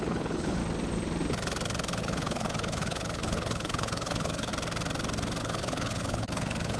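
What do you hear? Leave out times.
Helicopter running on the ground with its four-blade main rotor turning: a steady, loud rotor and engine drone.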